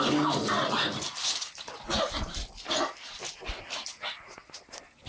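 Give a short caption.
Dogs, Rhodesian Ridgebacks among them, vocalising as they play.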